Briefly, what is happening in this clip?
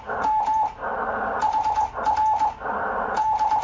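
Morse code (CW) being sent by hand on a telegraph key: a steady beep keyed into short and long elements, dots and dashes, with clicks from the key that come and go with the tone.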